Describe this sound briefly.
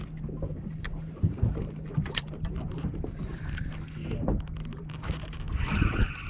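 Steady low drone of a boat engine with scattered knocks from handling the rod and reel.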